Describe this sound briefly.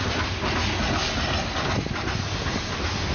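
Norfolk Southern coal train's hopper cars rolling past, a steady heavy rumble with wheels clacking over rail joints.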